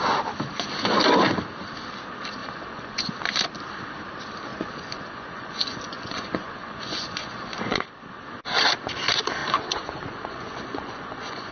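Handling noise of a door wiring harness and its plastic electrical connectors: irregular small clicks, scrapes and rustles, the loudest a rustle about one and a half seconds in.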